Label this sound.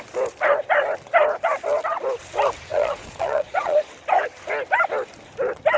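dog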